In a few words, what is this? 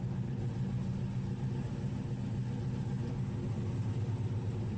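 car engine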